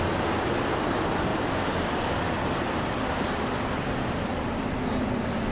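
Steady city street traffic noise, with a faint engine hum coming in during the second half.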